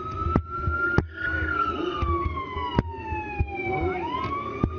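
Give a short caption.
Police siren wailing in slow rising-and-falling sweeps.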